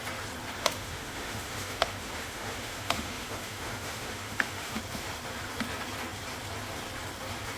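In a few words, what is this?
spoon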